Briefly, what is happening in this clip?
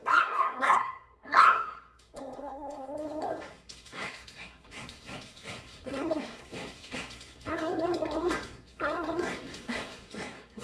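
Dogs vocalizing: short sharp barks mixed with drawn-out whines that bend up and down in pitch.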